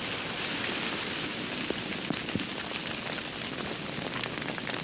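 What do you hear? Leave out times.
Rock blast in a quarry detonating.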